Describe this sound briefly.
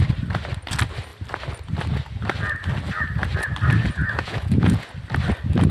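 Footsteps and phone-handling thumps from someone walking along a paved road with a phone in hand.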